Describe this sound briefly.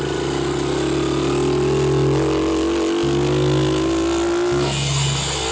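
Dirt bike engine under way, its pitch climbing steadily as the bike accelerates.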